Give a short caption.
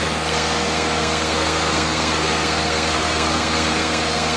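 Cabin drone of a single-engine Cessna's piston engine and propeller in cruise flight: a steady hum with a pitched, many-toned note.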